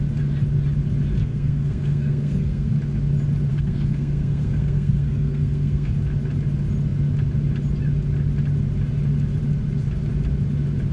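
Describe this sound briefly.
Boeing 737 taxiing at low thrust, heard inside the passenger cabin: a steady low jet-engine drone with a constant hum and no change in power.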